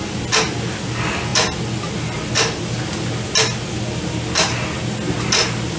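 A clock ticking faintly and evenly, one tick a second, over a low steady hum.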